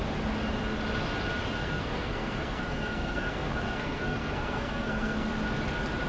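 Steady train-station waiting-room ambience: a continuous low rumble and hum, with a faint steady high whine from about half a second in.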